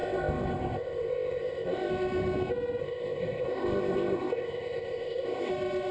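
Two-tone emergency siren alternating between a high and a low note, each held just under a second, over the steady rumble of a fire engine driving through city streets, heard from aboard the truck.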